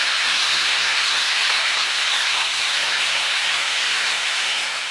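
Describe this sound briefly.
Model trains rolling along the layout's track: a steady rushing hiss of small metal wheels on the rails.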